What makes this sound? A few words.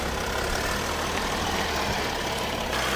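pickup truck engine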